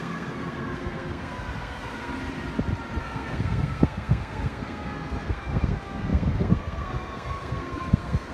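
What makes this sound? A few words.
siren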